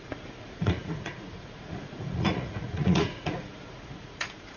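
Small metal parts of a Shimano 3CC three-speed coaster-brake hub clicking and clinking against each other as the brake arm and the parts behind it are worked off the axle by hand. There are several separate sharp clicks, the loudest about three seconds in.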